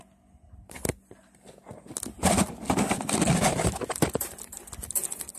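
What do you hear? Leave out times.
Close handling noise: fingers rubbing and scraping over the phone's microphone in irregular crackling bursts, with brief pauses.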